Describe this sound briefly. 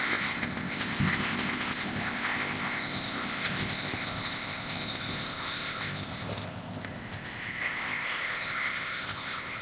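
Toy RC Ford Bronco's small electric motor and gears whirring as it drives over concrete, with its plastic tyres rolling on the grit.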